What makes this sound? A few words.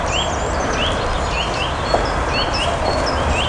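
bird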